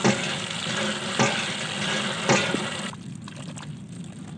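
Water poured into a plastic tub onto a heap of wet water lily seeds, with a few louder splashes; the pour stops about three seconds in, leaving quieter squelching as hands squeeze and rub the seeds in the water. It is a washing step to rinse the slimy coating off the seeds.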